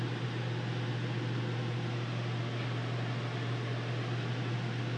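RV air conditioner running: a steady low hum with an even fan rush of air.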